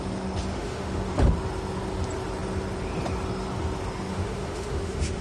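A car running with a steady low hum, and one loud thump about a second in.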